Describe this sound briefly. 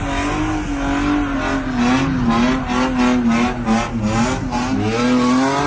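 Car doing a burnout: the engine held at high revs, its pitch wavering up and down as the throttle is worked, over the squeal of spinning tyres.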